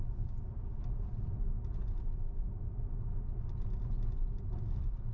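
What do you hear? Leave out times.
Steady low road rumble and tyre noise inside a Tesla's cabin while it cruises at a constant speed of about 35 mph.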